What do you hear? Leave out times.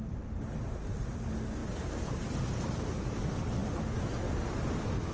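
Small waves washing against the stone blocks of a rock jetty, with wind rushing on the microphone.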